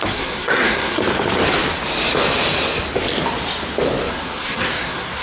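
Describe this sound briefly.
Irregular footsteps and small knocks on a hard floor as someone walks slowly through an empty room.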